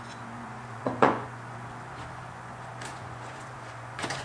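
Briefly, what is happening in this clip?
Metal clicks and knocks of a GMC Terrain wiper transmission linkage being handled and fitted onto its wiper motor.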